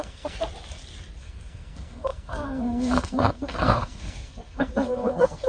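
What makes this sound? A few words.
chicken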